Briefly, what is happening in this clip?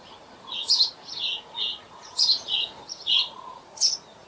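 House sparrow chirping.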